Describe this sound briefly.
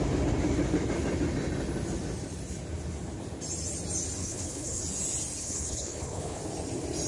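Freight train cars rolling past (autoracks, covered hoppers and tank cars): a steady rumble of steel wheels on rail, with high wheel squeal coming and going.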